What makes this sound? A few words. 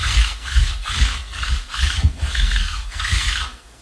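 rubbing on cardboard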